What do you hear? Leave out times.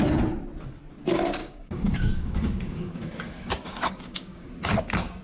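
Irregular knocks, bumps and clatters.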